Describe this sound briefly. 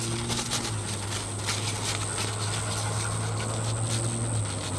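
A steady low engine drone that grows slowly louder, over a thin steady high whine and a few light clicks.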